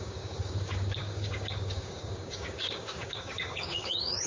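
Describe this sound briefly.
Java sparrow singing: scattered short clicking notes.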